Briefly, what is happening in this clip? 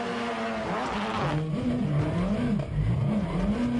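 Ford Fiesta rally car with a turbocharged four-cylinder engine, drifting hard: the revs climb and fall again and again as the throttle is worked, with tyres squealing and skidding on concrete. The sound drops out abruptly a few times.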